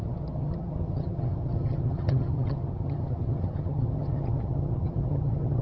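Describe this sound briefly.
A low steady engine hum, like a distant vehicle, over a low rumble.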